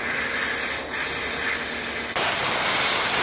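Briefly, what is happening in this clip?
CNC plasma cutter torch cutting steel plate with a loud, steady hiss.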